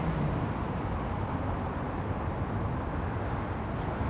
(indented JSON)
{
  "title": "Downtown Seattle - 4th & Lenora",
  "date": "1999-01-26 14:01:00",
  "description": "An average hour on a typical day in the Seattle business district. I walked all over downtown listening for interesting acoustic environments. This one offered a tiny patch of greenery (with birds) surrounded by a small courtyard (with pedestrians) and a large angled glass bank building behind, which broke up the reflections from the ever-present traffic.\nMajor elements:\n* Cars, trucks and busses\n* Pedestrians\n* Police and ambulance sirens\n* Birds (seagulls and finches)\n* Commercial and private aircraft",
  "latitude": "47.61",
  "longitude": "-122.34",
  "altitude": "51",
  "timezone": "America/Los_Angeles"
}